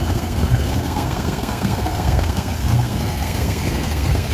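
Small stone garden waterfall, a sheet of water pouring steadily into a shallow pool and splashing: a continuous even rush of water with a low rumble underneath.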